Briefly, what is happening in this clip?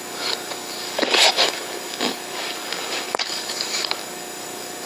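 Rustling and a few clicks from handling an air rifle as it is moved onto a new spot.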